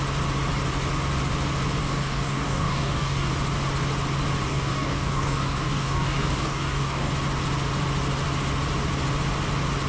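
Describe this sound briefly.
Helicopter in flight: steady, unchanging engine and rotor noise with a constant low hum and a fainter higher tone above it.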